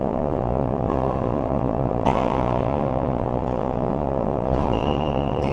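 Steady background noise of an indoor badminton hall, with one sharp hit about halfway through, a racket striking the shuttlecock, and a brief high shoe squeak on the court near the end.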